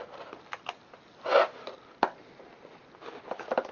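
Foam-board model jet being handled: the taped foam intake piece is pressed into its opening and the airframe is picked up. The result is soft rubbing and scraping with scattered clicks and taps. The loudest sound is a brief scrape about one and a half seconds in, followed by a sharp click just after two seconds.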